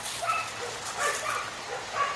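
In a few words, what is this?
dog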